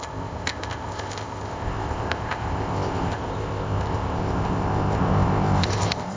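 Road traffic noise swelling over several seconds as a vehicle passes, with a steady engine hum coming in over the last couple of seconds. Scattered small clicks come from a travel tripod's removable monopod leg being handled and fitted back onto the tripod.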